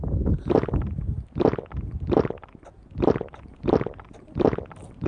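A toddler gulping water from a straw sippy cup, swallowing in a steady rhythm of about one gulp every three quarters of a second: he is very thirsty.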